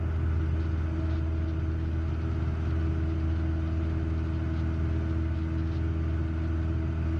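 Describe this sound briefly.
Robin DR400 light aircraft's piston engine and propeller droning steadily in the cabin, held at climb power as the aircraft climbs.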